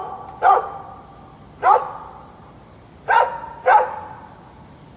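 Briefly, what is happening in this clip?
A dog barking repeatedly.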